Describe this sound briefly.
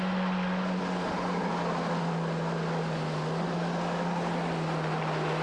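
Kawasaki SX-R 1500 stand-up jet ski under way, its four-cylinder engine running with a steady drone over the rush of water and wind.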